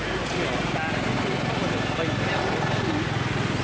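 Indistinct voices of people talking in the background over a low, steady hum.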